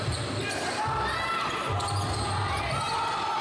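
Basketball game play in an echoing indoor hall: the ball bouncing on the court and sneakers squeaking, over the voices of players and spectators.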